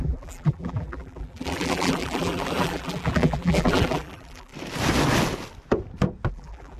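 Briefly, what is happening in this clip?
Plastic bag of ice crinkling and rustling in a hard cooler as a hand digs into it.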